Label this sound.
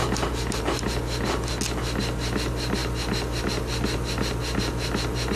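steam engine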